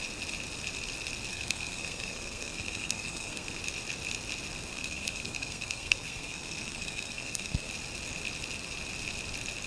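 Underwater ambience heard through a submerged camera housing: a steady faint high hiss with a few scattered sharp clicks.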